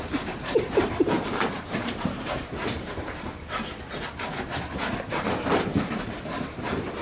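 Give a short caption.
Wheaten Terrier panting during play.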